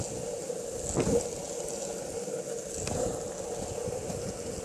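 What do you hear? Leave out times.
Longboard wheels rolling on asphalt, a steady hum and rumble, with wind buffeting the microphone in short gusts.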